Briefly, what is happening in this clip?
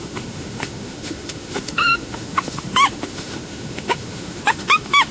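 A young puppy whimpering and whining in short, high-pitched cries that waver in pitch. The cries come in clusters of a few at a time with brief pauses between them.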